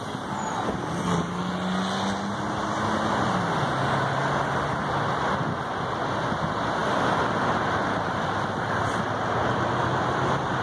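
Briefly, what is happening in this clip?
An emergency vehicle's siren wails over steady road traffic and running vehicle engines.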